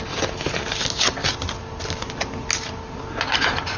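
A folded paper instruction leaflet being handled and folded shut: light paper rustling and crinkling with a few sharp clicks. Near the end come a few light taps and clicks as the hands go into the small plastic box tray.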